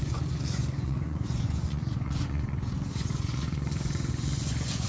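A small engine drones steadily at a low pitch, with no change in speed.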